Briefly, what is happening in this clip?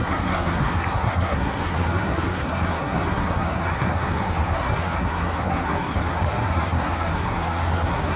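Heavy truck engine idling steadily, with a few light knocks now and then.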